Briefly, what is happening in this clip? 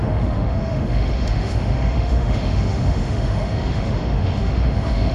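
Steady low rumble of outdoor city background noise, even throughout with no distinct events.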